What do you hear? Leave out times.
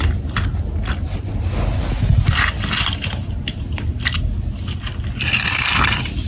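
Small die-cast toy trains clicking and scraping as a toddler's hands push and couple them on a bedsheet, with scattered rustles.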